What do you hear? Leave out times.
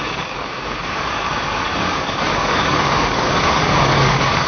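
E4 series double-decker Shinkansen running slowly through a station: wheels rumbling on the rails with a steady whine from the running gear.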